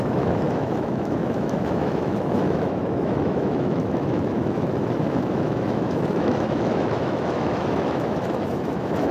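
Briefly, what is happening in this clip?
Wind buffeting the microphone: a loud, steady rush with no clear pitch.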